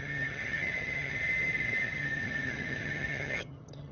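A long, steady, high whistled note held for about three and a half seconds, which bends slightly upward just before it stops.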